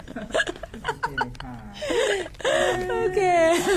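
Women laughing: short choppy bursts of laughter at first, then a longer high-pitched drawn-out laugh in the last second or so.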